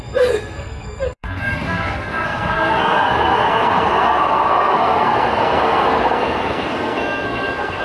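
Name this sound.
train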